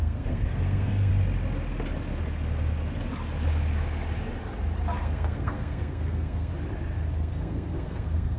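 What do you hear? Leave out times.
Sailing yacht's inboard engine running at low revs in slow ahead, a steady low drone with a few faint knocks.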